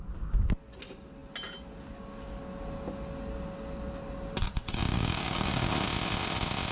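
A few metal clinks and taps as the steel bracket is handled into place. Then, just before four and a half seconds in, a MIG welder strikes an arc and runs steadily for about two and a half seconds, tack-welding the laser-cut bracket to the chassis, and stops abruptly.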